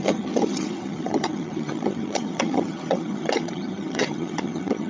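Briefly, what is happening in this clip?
Chinese Webasto-type diesel air heater running, its blower fan giving a steady low hum. Irregular clicks and knocks from a screwdriver and hands working on a plastic junction box and foam packing around the heater.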